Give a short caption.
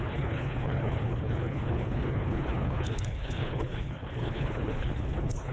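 Rushing whitewater and wind buffeting a surfboard-mounted action camera's microphone as the board rides a breaking wave, a steady low roar of water.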